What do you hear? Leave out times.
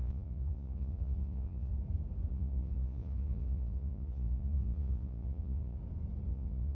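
Steady low rumble of a coach bus heard from inside the passenger cabin: engine and road noise while it drives.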